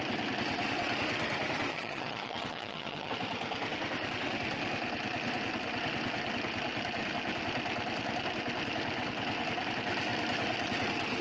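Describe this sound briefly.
200cc engine running steadily at idle.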